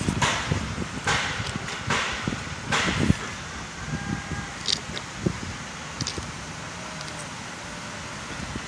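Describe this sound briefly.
Paper food wrapper rustling and crinkling close to a phone microphone, with clicks and knocks as the phone is handled. Later come sips from a fountain-drink cup through a straw and low bumps of handling.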